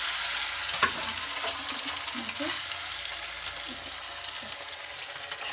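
Boiled potato pieces sizzling in hot oil in a metal kadhai, loudest at the start and easing a little, while a metal spatula scrapes and stirs them in the pan.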